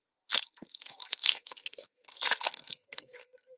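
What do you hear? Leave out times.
Foil wrapper of a Panini Prizm basketball card pack crinkling and tearing as it is pulled open by hand, in irregular crackly bursts.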